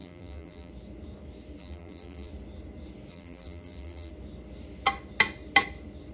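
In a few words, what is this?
crock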